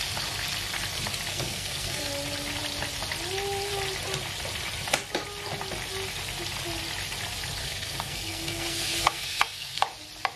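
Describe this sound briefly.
Butter sizzling as it melts and foams in a frying pan, the first step of a roux for béchamel sauce. A metal spoon stirs it, clinking and scraping against the pan.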